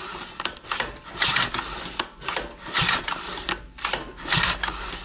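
The recoil starter of a new GX35-clone four-stroke grass cutter engine is pulled four times, about a second and a half apart, each pull a short whirring rasp as the engine turns over. The engine has no fuel yet and does not fire: it is being dry-cranked so the fresh oil reaches the bearing and piston before the first start.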